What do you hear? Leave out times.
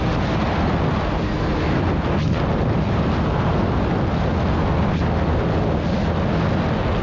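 KTM RC200's single-cylinder engine running at a steady cruising speed, with heavy wind rush on the microphone.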